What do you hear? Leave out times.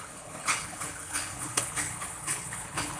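Sewing machine stitching a neckline seam, with irregular ticks and clicks of the mechanism and fabric being shifted.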